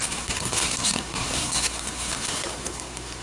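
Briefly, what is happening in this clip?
Paper pages of a collage art journal rustling and crinkling as they are handled and turned.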